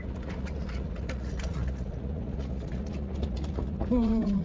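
A fishing boat's engine idling with a steady low drone, with scattered clicks and knocks from the rod and tackle. About four seconds in, a brief loud low tone that falls in pitch.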